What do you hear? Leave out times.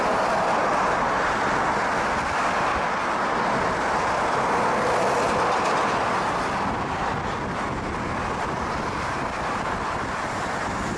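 Airbus A300 airliner's twin jet engines at takeoff power as it accelerates down the runway for takeoff: a loud, steady rush of jet noise that swells and eases slightly.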